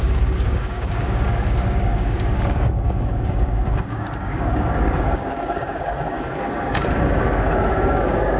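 2010 Kenworth T660's diesel engine idling steadily, with a sharp click near the end.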